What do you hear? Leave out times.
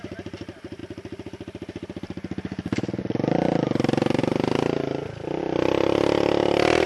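Kawasaki KLX dirt bike engines, four-stroke singles, running hard as the bikes climb a steep rutted trail.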